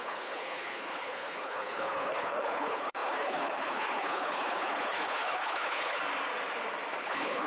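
Vintage single-deck bus's diesel engine pulling away and driving past, growing louder about one and a half seconds in. The engine note shifts abruptly near the end as the bus moves off down the street.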